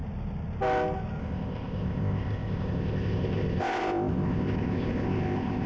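Locomotive horn sounding two short blasts, about three seconds apart, over a steady low engine rumble.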